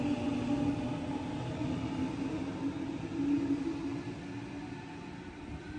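Electric suburban train running through the station, a steady humming drone with higher tones above it that fades gradually over the last few seconds.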